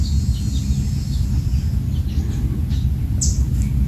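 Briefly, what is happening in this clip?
A steady low rumble with scattered short, high bird chirps throughout.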